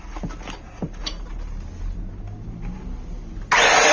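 A few light handling clicks, then near the end a handheld electric circular saw switches on and runs loudly at full speed, with a high motor whine.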